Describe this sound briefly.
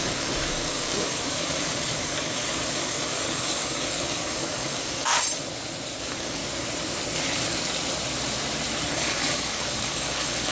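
Small dried fish (nsensa) and sliced onions sizzling steadily in hot oil in a frying pan.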